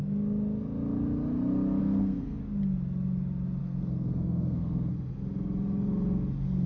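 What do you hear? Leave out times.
Dodge Challenger R/T's 5.7-litre HEMI V8 heard from inside the cabin while driving.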